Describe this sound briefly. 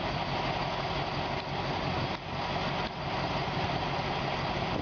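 Alsthom diesel-electric locomotive No. 4229 idling steadily while standing at the platform.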